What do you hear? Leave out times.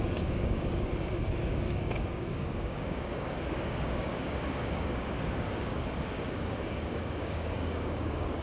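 Wind rushing over the microphone of a camera on a moving mountain bike, mixed with tyre rolling noise.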